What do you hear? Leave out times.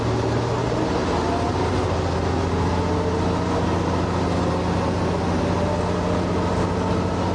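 Diesel railcar running from the cab, pulling away from near standstill: the engine note rises slowly as the train gathers speed, over a steady low hum.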